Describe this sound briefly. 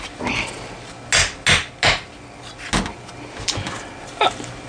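Sharp metal taps and knocks, about seven and irregularly spaced, from working a corroded outboard carburetor apart with vise-grip pliers. White-powder corrosion is holding the float bowl cover stuck.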